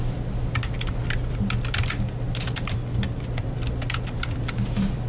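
Typing on a computer keyboard: irregular runs of key clicks as a line of code is entered, over a steady low hum.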